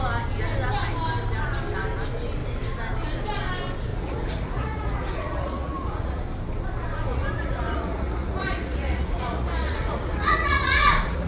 Paiwan tribe, traffic sound, Birds sound